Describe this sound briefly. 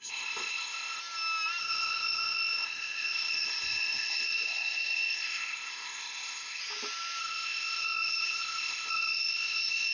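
A handheld DeWalt router running at full speed with a high, steady whine, cutting along the wooden edges of a table frame.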